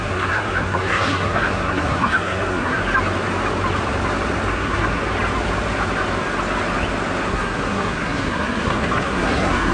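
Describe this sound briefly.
A dense flock of broiler chickens, many overlapping short clucks and squawks running without a break, over a steady low hum of machinery from the mechanical chicken catcher gathering them.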